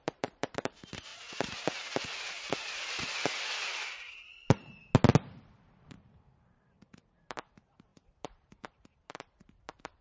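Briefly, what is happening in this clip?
Fireworks display going off: quick sharp bangs.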